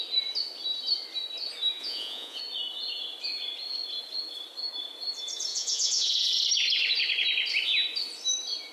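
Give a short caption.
Small songbirds chirping and trilling in repeated phrases: fast rattling trills alternating with strings of short, even high notes.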